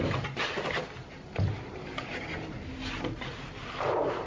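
Cardboard pizza box being handled and turned, with two dull knocks and rubbing of the cardboard. Near the end there is a short vocal exclamation.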